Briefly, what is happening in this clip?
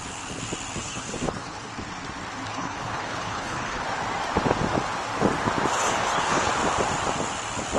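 Wind and road noise picked up by a camera mounted on a moving bicycle: a steady rushing.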